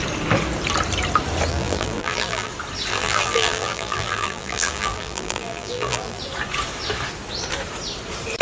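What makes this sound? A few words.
knocks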